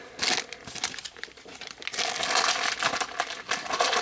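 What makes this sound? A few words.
packaging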